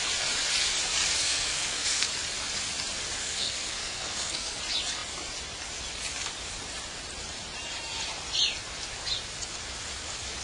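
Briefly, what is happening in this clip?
Outdoor ambience: a steady rushing hiss with a few short, high chirps scattered through it.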